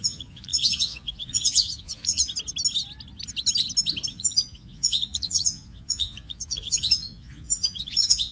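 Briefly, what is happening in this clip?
European goldfinch singing: a fast, tinkling twitter of short high notes strung into quick phrases, nearly without a break.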